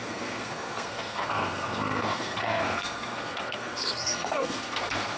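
Two dogs, a Siberian husky puppy and a small black-and-tan dog, play-fighting, with rough growling in a few short bursts.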